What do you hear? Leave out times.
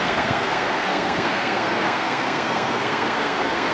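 Floodwater rushing steadily, an even wash of water noise.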